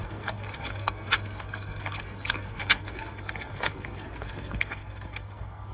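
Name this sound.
pig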